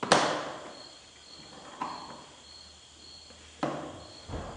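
A rubber trim strip being snapped onto the edge of a plastic bumper valance by hand: one sharp snap about a third of a second in, then a couple of fainter clicks and rustles of plastic being handled.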